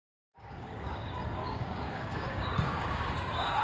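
Indoor volleyball game sounds in a large hall: players and spectators calling out and talking, with the thump of balls being hit and bouncing. The sound starts suddenly about half a second in, after silence.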